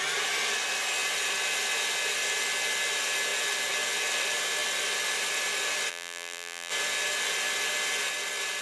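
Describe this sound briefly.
A few sharp knocks.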